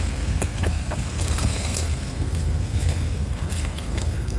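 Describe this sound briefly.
Light footsteps crunching and crackling over dry fallen leaves and gravel: a few scattered sharp clicks.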